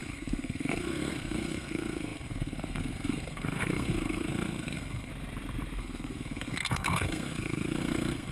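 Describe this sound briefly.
Dirt bike engine running and revving up and down as the bike rides over rough trail, with rattling and scraping from the bike.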